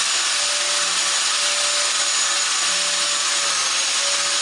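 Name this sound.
angle grinder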